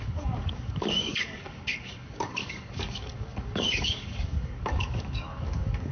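A tennis rally on a hard court: a ball struck back and forth by racquets, about five sharp hits a second and a bit apart, the first and nearest the loudest. Between the hits come short high squeaks, typical of tennis shoes on the court surface.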